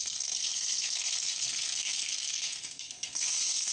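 Mustard seeds crackling and spluttering in hot oil in an aluminium kadai: a steady sizzle full of tiny pops. A little over three seconds in it dips briefly, then sizzles louder as garlic pieces fry in the oil.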